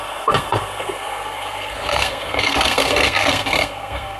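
A hand pepper mill grinding black pepper over a pan of curry sauce, and a slotted spatula scraping through the sauce in the metal pan: a few sharp clicks in the first second, then about two seconds of rasping scrapes, with one more knock near the end.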